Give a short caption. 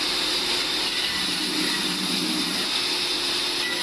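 Large band saw running steadily with a high-pitched hiss.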